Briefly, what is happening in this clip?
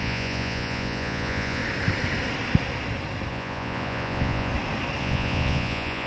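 Steady street noise of car tyres hissing over a slushy, snow-covered road, with wind buffeting the microphone.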